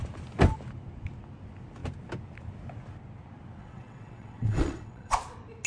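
Car door on an Audi saloon shut with one loud thud under half a second in, then small clicks and two heavier thuds around the boot about four and a half seconds in, followed by a steady high beep near the end.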